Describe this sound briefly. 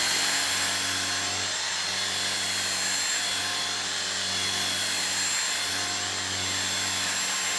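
Dyson V6 cordless vacuum running with its mini motorised brush tool over upholstery fabric: a steady motor whine and airflow rush with high steady tones, broken by a couple of brief knocks.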